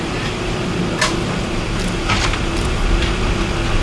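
Ambulance engine idling steadily, with two sharp metallic clanks, about a second in and a second later, as the stretcher is unloaded from the back.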